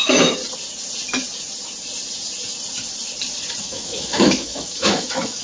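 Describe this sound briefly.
Chopsticks clinking against a ceramic plate and bowls while eating, about eight sharp separate clinks spread out.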